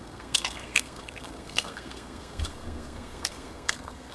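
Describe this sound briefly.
A man chewing a mouthful of fast-food burger close to the microphone.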